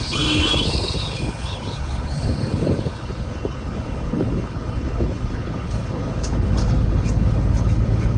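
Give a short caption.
Truck engine running with cab and road rumble as the truck drives slowly, heard from inside the cab.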